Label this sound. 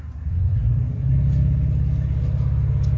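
engine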